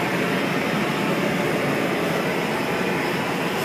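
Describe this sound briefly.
Steady, even roar of a glass hot shop's gas-fired furnace and ventilation running.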